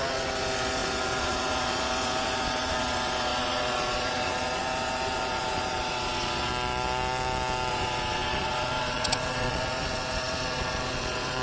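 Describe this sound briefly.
Two-stroke chainsaw ripping a log lengthwise in a freehand milling cut, the engine held under load at high revs.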